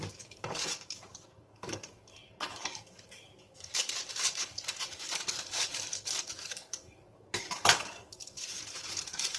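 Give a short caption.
Dry brownie mix being poured from its plastic pouch into a plastic mixing bowl.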